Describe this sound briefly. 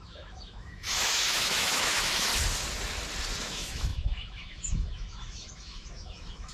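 Two clip-on fireworks igniters fired together.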